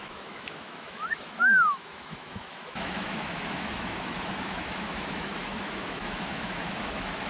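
Rushing water of a small forest waterfall and stream as a steady hiss, which jumps to a louder, even rush about two and a half seconds in. A short rising chirp and a whistled note sound between a half and one and a half seconds in.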